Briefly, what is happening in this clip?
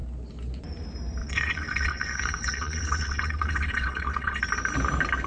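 Hot water poured in a thin stream from a Hario gooseneck kettle onto ground coffee in a pour-over dripper, trickling and splashing steadily.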